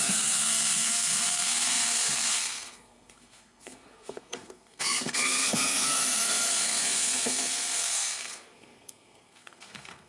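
Cordless power screwdriver running twice, about three seconds each time, backing out the last two cover screws. A few small clicks come between the two runs.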